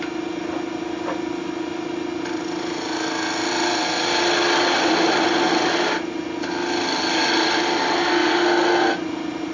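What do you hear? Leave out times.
Wood lathe running with a steady hum while a hand-held turning tool cuts the spinning cherry wood.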